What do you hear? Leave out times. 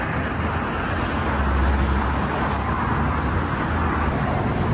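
Steady city road traffic noise.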